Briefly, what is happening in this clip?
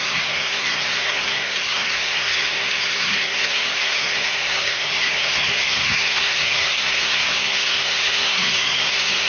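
Model trains running on a layout: wheels rolling and clicking over the track, with a small electric motor whine.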